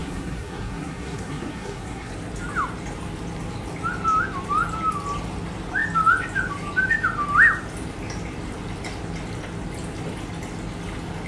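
A few short whistled notes, each sliding up or down in pitch, in a loose run from about two and a half to seven and a half seconds in. Underneath is the steady trickle and hum of an aquarium.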